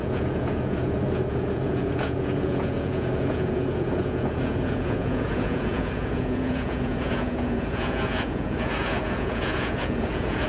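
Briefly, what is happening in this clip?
Diesel locomotive running steadily down the track, heard from its outside walkway: an even low engine drone with the rumble and clatter of wheels on the rails.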